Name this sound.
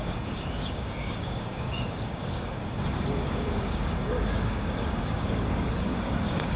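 golf shot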